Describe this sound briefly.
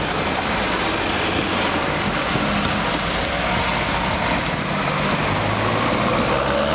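Diesel engine of a MAN TGX 500 truck tractor unit running as it rolls slowly toward the gate.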